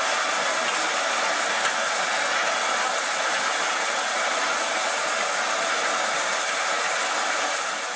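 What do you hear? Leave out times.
Steam locomotive, Midland 4F 0-6-0 No. 43924, standing with steam hissing steadily from it.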